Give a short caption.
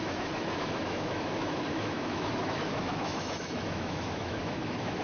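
Freight train rolling past at speed: a line of boxcars and tank cars, their steel wheels running over the rails in a loud, steady din.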